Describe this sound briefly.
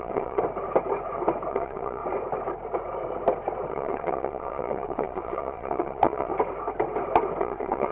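Disc harrow behind a Universal DT445 tractor, its discs cutting through dry, cloddy soil: a steady rattling noise with frequent sharp knocks and clicks from the metal gangs and clods, and the tractor engine running faintly underneath.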